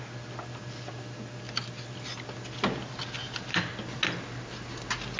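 Scattered light clicks and taps of the fuel rail and injectors being handled and seated by hand, with two sharper clicks about four seconds in, over a faint steady hum.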